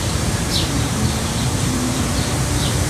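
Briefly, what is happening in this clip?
Outdoor ambience.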